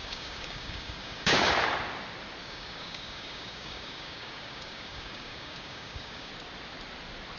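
A single shot from a Colt .45 handgun about one and a half seconds in, a sharp crack followed by a short echoing tail, over a steady outdoor hiss.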